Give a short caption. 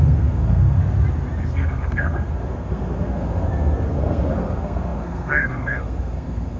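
Steady low outdoor traffic rumble.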